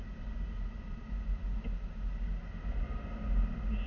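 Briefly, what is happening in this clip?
Car cabin rumble of engine and tyre noise while driving, heard from inside the car.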